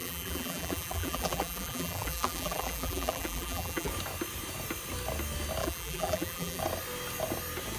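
Electric hand mixer running steadily, its beaters whisking waffle batter in a stainless steel bowl, with frequent irregular clicks as they knock against the bowl.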